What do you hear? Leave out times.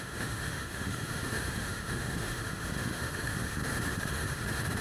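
Suzuki Bandit motorcycle cruising at a steady engine speed, with heavy wind buffeting the microphone from a strong crosswind.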